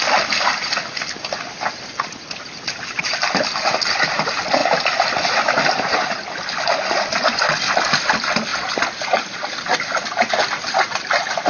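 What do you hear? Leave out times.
A dog wading through a shallow creek, its legs splashing and sloshing the water in uneven strokes, over the steady trickle of the stream.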